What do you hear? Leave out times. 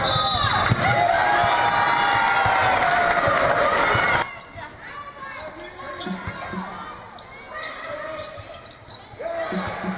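Basketball game sound in an arena.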